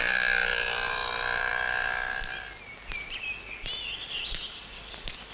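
An auto-rickshaw passing close by, its engine fading away over about three seconds. After it, faint outdoor background with a few light footsteps and brief bird chirps.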